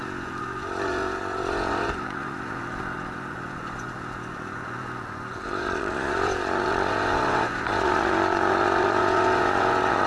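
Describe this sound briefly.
A 125cc pit bike engine being ridden, revving up and easing off again and again with the throttle.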